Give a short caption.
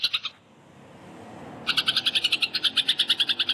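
Sparrows giving rapid, dense trains of chirps, the harsh chatter of sparrows fighting.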